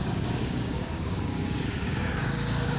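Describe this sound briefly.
Motorcycle engine running steadily, with wind and road noise over it.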